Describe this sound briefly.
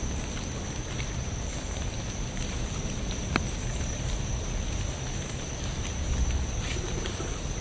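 Sparse, irregular drops of rain tapping on an umbrella, over a steady high-pitched drone and a low rumble.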